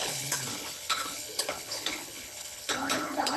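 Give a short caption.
Chopped onion sizzling as it fries in an open aluminium pressure cooker. A steel spoon stirs it, clinking and scraping against the pot again and again.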